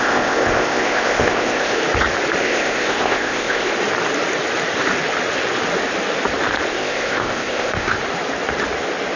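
Steady rushing of a creek flowing, with a few faint clicks and taps scattered through it.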